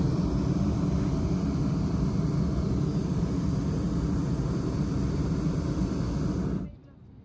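Hot-air balloon propane burner firing in one long, loud, steady blast that cuts off suddenly about six and a half seconds in.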